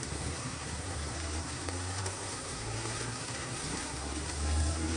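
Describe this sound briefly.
Spiced water heating in a wok on a stove, nearing the boil: a steady low rumble with a faint hiss and light crackle of forming bubbles.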